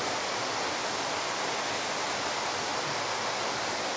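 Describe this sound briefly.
Steady, even rush of a waterfall: falling water making a constant hiss with no breaks or other events.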